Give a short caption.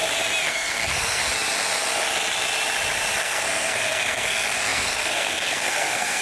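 Sun Joe 10-inch corded electric chainsaw with an 8-amp motor, running steadily while its chain cuts through a hardwood log.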